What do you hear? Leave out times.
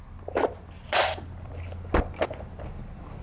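Irregular knocks and scuffs of a person moving about at a chalkboard: footsteps and handling sounds.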